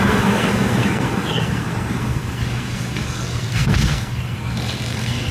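A passing car's tyre and engine noise fading away as it drives off down the street, leaving a low hum. A single brief thump about three and a half seconds in is the loudest sound, with a few faint bird chirps.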